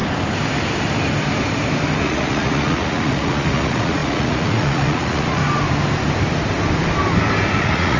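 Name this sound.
traffic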